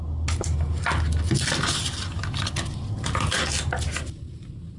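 Cardboard-and-plastic blister pack being torn open by hand: the backing tearing and the plastic shell crinkling, with a few sharp cracks, stopping about four seconds in.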